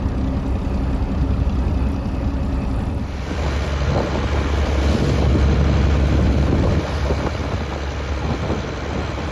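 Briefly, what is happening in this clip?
Small ferry boat's engine running steadily.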